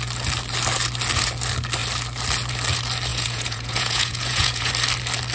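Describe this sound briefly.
A hand in a thin plastic glove tossing and squeezing blanched chwinamul greens with seasoning paste in a stainless steel bowl: continuous plastic crinkling and wet leaves squishing, with small clicks against the bowl.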